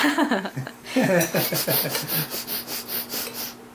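Laughter: a short falling voiced sound, then a run of rhythmic laughing at about five pulses a second that stops near the end.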